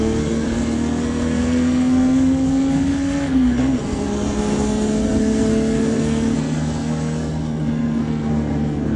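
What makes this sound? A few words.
race car engine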